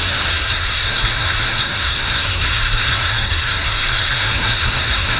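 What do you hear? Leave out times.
Honda XR600 enduro motorcycle's single-cylinder four-stroke engine running steadily under way, with a constant low rumble and no pauses.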